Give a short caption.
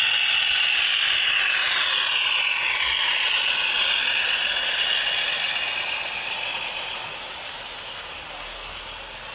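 OO-gauge Hornby Class 50 model diesel, fitted with a DCC sound chip, passing with its coaches: a mechanical whirring whine and clatter from the model train.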